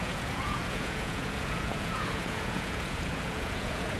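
Steady outdoor ambient hiss, with a few faint short chirps.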